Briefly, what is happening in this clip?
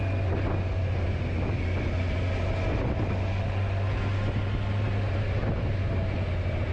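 Kawasaki Versys 1000's inline-four engine pulling the bike up to speed.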